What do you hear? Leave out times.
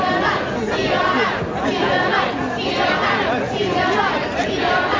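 Crowd chatter: many people talking at once, overlapping voices with no single voice clear.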